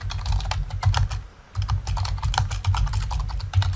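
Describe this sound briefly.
Typing on a computer keyboard: a run of quick key clicks.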